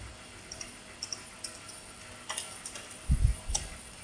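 A few faint, irregular computer keyboard keystrokes, with a soft low thump a little after three seconds in.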